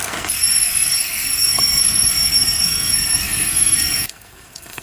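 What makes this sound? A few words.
grill grate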